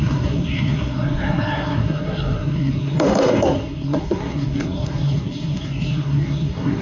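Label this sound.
bird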